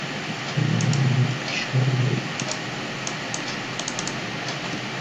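Computer keyboard keystrokes and clicks, a few sharp separate taps in the second half with a quick run of them about four seconds in.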